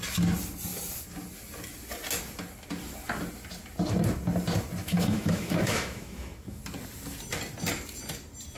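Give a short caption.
Irregular plastic knocks and clicks as a hang-on-back aquarium filter is handled and fitted onto the rim of a glass tank.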